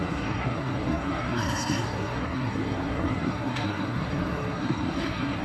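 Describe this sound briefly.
Loose fiber conveyor dryer running: a steady, even machine noise with a constant hum, and a few faint clicks.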